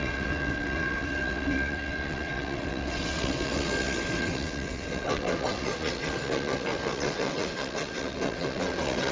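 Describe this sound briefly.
A grade-crossing warning bell rings steadily while a Canadian National diesel freight train approaches and its locomotive rumbles past.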